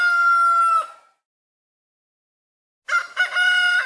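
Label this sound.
rooster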